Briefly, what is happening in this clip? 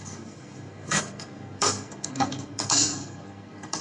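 Light plastic clicks and taps, a handful at irregular intervals, as a soap dispenser's plastic mounting plate is handled and knocked against a ceramic-tiled wall.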